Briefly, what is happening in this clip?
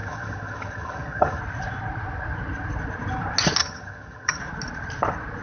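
Sharp single knocks of a ball against a cricket bat and on the concrete pitch during batting practice.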